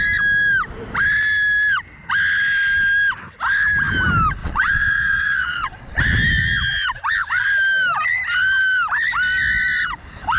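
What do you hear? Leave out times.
Two riders screaming on a SlingShot reverse-bungee catapult ride, one long high-pitched scream after another with only short breaths between.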